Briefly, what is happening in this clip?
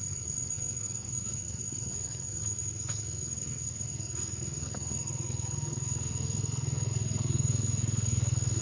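Outdoor forest ambience.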